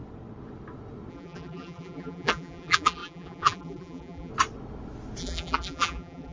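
Sharp clicks and light rattles from a plastic pet carrier's wire grille door being handled and opened: a few separate clicks from about two and a half seconds in, then a quick cluster near the end.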